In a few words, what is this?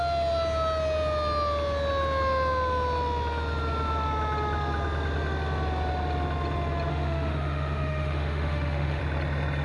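siren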